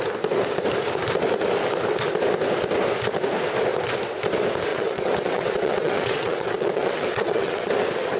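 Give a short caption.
Aerial fireworks display going off: a dense, continuous barrage of bangs and crackling from bursting shells.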